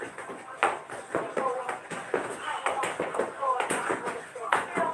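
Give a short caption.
Feet stepping and landing on a hard floor during a fast bodyweight workout.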